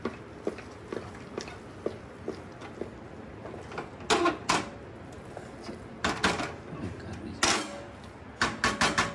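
Kitchen utensils knocking and clattering, with a few loud knocks in the middle. Near the end comes a fast run of strikes, about five a second, with a metallic ring.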